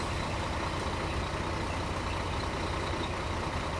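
Scania 4-series truck's diesel engine idling steadily with a low rumble.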